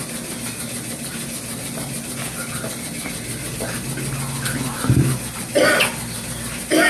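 Close-miked mouth sounds of someone eating and drinking. It is quiet over a faint steady hum at first, then a low thump about four and a half seconds in and a few short, loud mouth noises in the last two seconds.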